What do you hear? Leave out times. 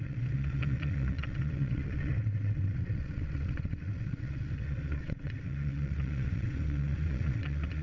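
Off-road vehicle's engine running steadily as it drives along a dirt trail, a low drone that shifts up and down in pitch with the throttle, with light rattling over it.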